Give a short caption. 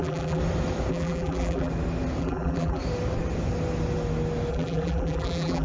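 Hydraulic RC excavator running, its pump giving a steady whine over mechanical noise.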